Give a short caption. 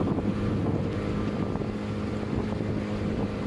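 Motorboat engine running steadily, its pitch shifting slightly a few times, with wind on the microphone.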